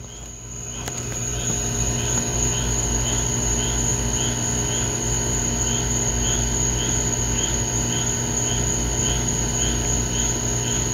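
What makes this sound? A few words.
cricket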